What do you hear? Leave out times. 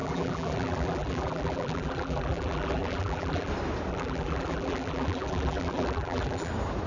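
Amusement-park sky train running along its elevated track, heard from inside the open-sided carriage: a steady low rumble.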